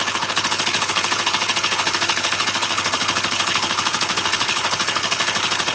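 Model rocker-beam Stirling engine running at speed, its moving parts clattering in a rapid, even rhythm.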